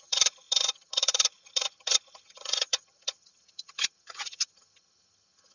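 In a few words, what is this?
file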